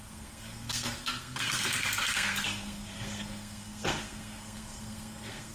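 Typing on a computer keyboard: a couple of keystrokes about a second in, then a quick run of keys, and one louder, sharper click about four seconds in. A low steady hum runs underneath.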